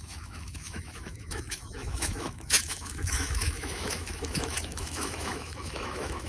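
A German Shepherd close by, panting faintly and shuffling and rolling on dry grass and leaves, with small irregular rustles and one sharper click about two and a half seconds in.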